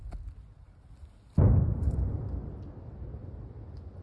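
A detonation: a sudden heavy boom about one and a half seconds in, its low rumble rolling away over the following two seconds.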